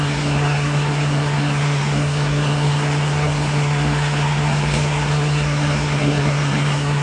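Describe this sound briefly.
Log truck's diesel engine running at steady revs, a loud, even low drone that holds one pitch throughout.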